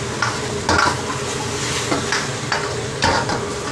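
A metal ladle stirring and scraping chicken pieces around a carbon-steel wok, with a steady sizzle of frying. The ladle knocks sharply against the wok six or seven times.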